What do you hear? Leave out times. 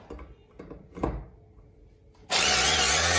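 Corded 220 V rotary hammer, handled with a few knocks.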